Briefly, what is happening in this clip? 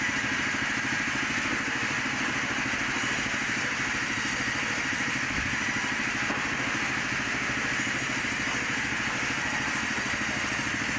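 Sawmill band saw running steadily while a very hard teak log is fed through it.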